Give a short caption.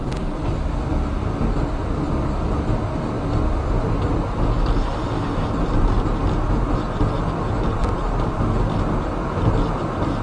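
Inside a car: quiet cabin with a few scattered clicks while the car sits slowed or stopped.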